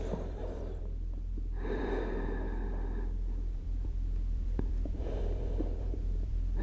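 A person breathing slowly and deeply, long inhales and exhales close to the microphone, about two full breaths, over a low steady hum.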